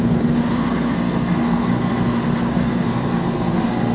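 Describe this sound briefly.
Engine of a Somero S-840 laser screed running steadily as the machine screeds wet concrete, a constant mechanical hum.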